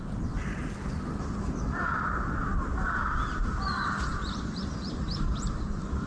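A crow cawing three times in quick succession about two seconds in, followed by small birds chirping high and fast, over a low background rumble.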